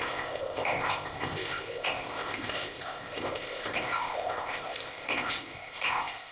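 Food frying and sizzling in hot oil in a pot while it is stirred with a spoon, with several sharp knocks and scrapes of the spoon against the pot.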